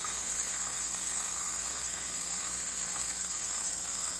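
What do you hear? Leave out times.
Garden hose spray nozzle jetting water onto dirty shotgun parts, a steady hiss of spray washing the grime off.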